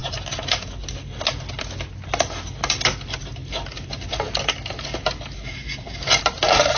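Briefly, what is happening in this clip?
Hard plastic parts of a Dyson Pure Cool Me BP01 fan housing being handled and worked apart.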